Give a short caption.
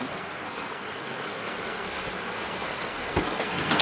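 Sprinter van driving slowly, heard from inside the cab: a steady engine and tyre noise.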